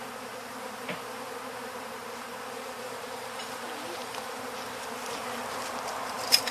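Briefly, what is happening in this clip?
Steady, even hum of honey bees flying about their hive, a hive the beekeeper calls kind of quiet.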